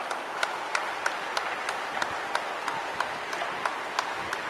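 Spectators clapping for passing runners: scattered, uneven hand claps, a few a second, over a steady outdoor hiss.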